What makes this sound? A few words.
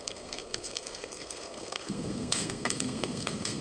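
campfire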